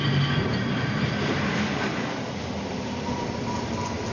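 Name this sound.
train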